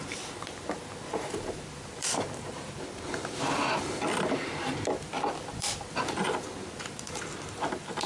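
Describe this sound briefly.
Plastic retention ring being pushed onto an Antec Kühler H2O 920 pump block with a screwdriver: scattered plastic clicks, scrapes and handling rustle as the ring is forced through its grooves.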